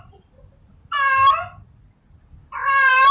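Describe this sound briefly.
A cat meowing over and over.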